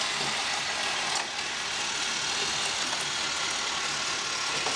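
Battery-powered toy train's small motor running steadily as it pulls its cars around a plastic track, with one click about one and a half seconds in.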